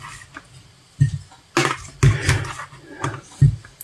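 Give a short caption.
Metal fork clicking and scraping against a ready-meal tray and a plate as chips are lifted out and set down, about half a dozen separate short clicks and scrapes.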